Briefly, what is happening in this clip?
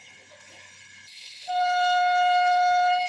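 An ICF three-phase Medha EMU local train running past.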